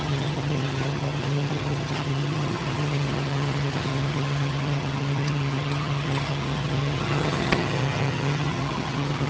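Street traffic with a steady low engine hum. The hum grows louder for a second or so about eight seconds in.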